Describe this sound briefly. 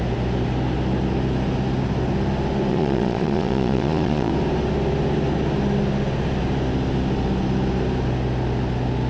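Piston engine and propeller of a small single-engine plane, heard from inside the cockpit, running steadily on final approach.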